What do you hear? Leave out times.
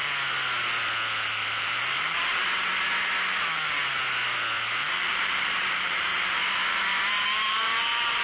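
Small racing engine heard onboard as it laps a circuit: the revs are held high along the straights and drop sharply several times for the corners, climbing back each time.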